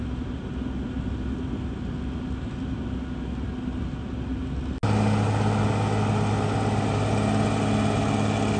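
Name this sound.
bulldozer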